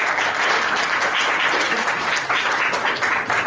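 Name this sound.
applause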